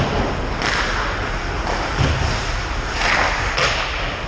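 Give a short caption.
Ice hockey play in an indoor rink: repeated sharp knocks and thuds of sticks, puck and boards over the hiss of skates on ice, with players shouting now and then.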